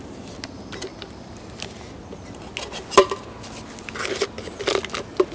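Jetboil cooker parts being handled and fitted together: light clicks and knocks of the cup and bottom cover, with one sharp click about two and a half seconds in and a brief rustle after it.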